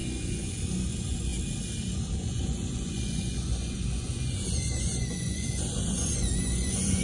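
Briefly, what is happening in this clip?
Electric motor and geared drivetrain of an RC scale crawler truck whining as it crawls under load, the pitch rising and falling with the throttle.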